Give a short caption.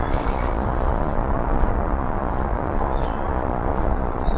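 Small birds chirping and trilling in short high calls, over a steady rushing hiss.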